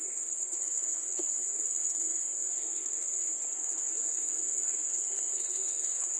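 Steady, high-pitched insect chorus shrilling without a break, with a faint click or two.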